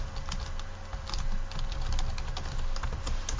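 Typing on a computer keyboard: quick, irregular key clicks over a low steady hum.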